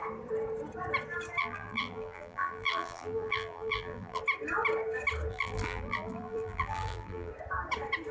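Budgerigar chirping: short, sharp, high calls repeated about two or three a second, over a faint steady hum.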